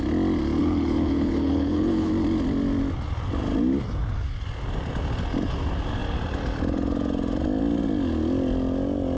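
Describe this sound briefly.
Enduro motorcycle engine heard close up from the bike itself, revving as the throttle opens and closes, its pitch repeatedly rising and dropping, with rattle from the bike over rough ground.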